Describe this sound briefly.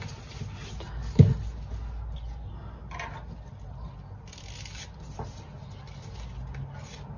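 Fresh leeks being handled and peeled: short crackling, tearing rustles as their leaves are stripped, with a few sharp knocks on the countertop, over a steady low hum.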